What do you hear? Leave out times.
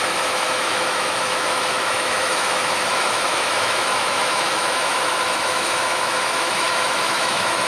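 Claas Lexion 660 combine harvester running while cutting spring barley: a steady mechanical noise of its engine and threshing machinery, with several steady humming tones on top.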